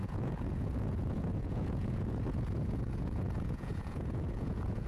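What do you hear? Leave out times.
Bell UH-1H helicopter running at close range, its rotor and turbine making a steady heavy rumble. Rotor downwash blows hard across the microphone.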